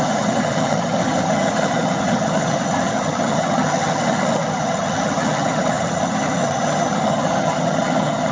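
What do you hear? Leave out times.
Small gas-turbine engine of a radio-controlled CH-53A scale helicopter running on the ground, a steady loud rush with a thin whine.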